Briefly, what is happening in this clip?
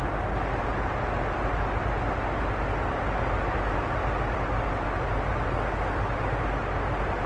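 Steady in-flight cabin noise of a Boeing 747: the even, unbroken rush of airflow and engines at cruise.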